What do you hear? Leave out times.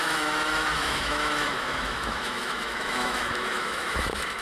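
Onboard sound of a Rotax two-stroke kart engine, its pitch climbing as it accelerates out of corners and dropping back as the driver lifts, several times over, under a steady rushing hiss.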